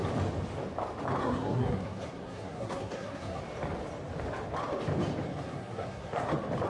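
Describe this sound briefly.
Bowling alley din: balls rolling down the wooden lanes with a low rumble and pins crashing sharply now and then on several lanes, under background chatter.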